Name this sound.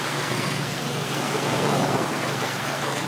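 ocean waves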